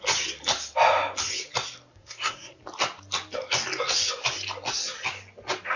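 A man huffing and puffing hard through an open mouth, in irregular gusts, as he copes with the chili burn of extra-spicy Korean ramen.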